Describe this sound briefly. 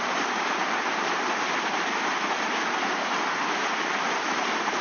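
Loud, steady rush of river white water pouring and churning over rocks.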